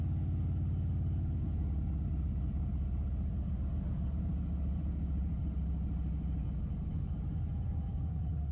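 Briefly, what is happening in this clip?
Harley-Davidson Fat Boy Lo's V-twin engine running as the bike rides along.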